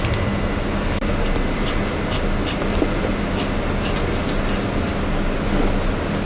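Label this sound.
dip pen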